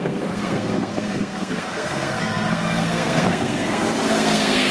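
Rally car engine running hard on a dirt stage, revving, its pitch climbing near the end.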